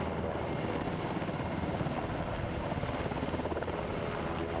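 A formation of UH-60 Black Hawk helicopters flying low, their rotors making a dense, rapid, steady chop. A steady whine joins the chop near the end.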